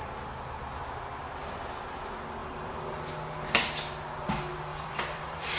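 Steady high-pitched insect chorus from the summer vegetation outside. From about three and a half seconds in, a few footsteps knock on the floorboards.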